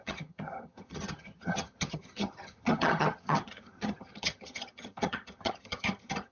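Hand chisel paring and scraping waste from the sockets of a joint in softwood: a run of short, irregular scrapes and clicks, loudest about three seconds in. This is the cleanup of the coping-saw waste back to the layout line.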